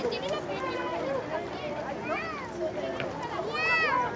Partida Ca Po-cl Portic, Alicante, Espagne - Plage de Caliete - Javea - Espagne - Ambiance.
Plage de Caliete - Javea - Espagne
Ambiance.
ZOOM F3 + AKG C451B
Alacant / Alicante, Comunitat Valenciana, España